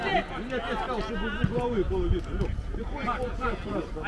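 Several men's voices calling and shouting to one another across a football pitch, with no clear words, and a single sharp knock about one and a half seconds in.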